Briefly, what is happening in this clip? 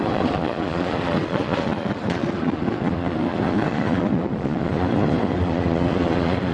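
Double-stack intermodal freight train rolling past close by: a steady, loud rumble of wheels on rail from the passing container and trailer cars.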